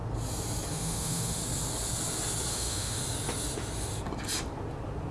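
Long draw on two Cake disposable vape pens at once: a steady, high hiss of air pulled through the mouthpieces for about four seconds, then a short sharp breath just before the end.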